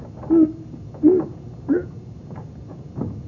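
A man's short straining grunts, three of them spaced about two-thirds of a second apart, as he heaves on a stuck wooden shed door, then a louder, rougher burst of sound near the end.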